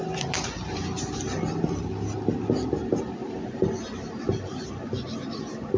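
Marker pen writing on a whiteboard: faint scratching strokes with light ticks of the tip, and one sharp click about half a second in.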